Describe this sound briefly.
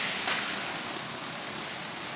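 A pack of racing karts running at speed around an indoor dirt oval, their engines blending into one loud, dense noise. A few short, louder spikes come through.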